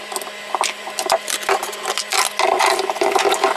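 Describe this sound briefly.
Small screws being undone with a screwdriver and the side panels of a JVC GX-78 video camera handled.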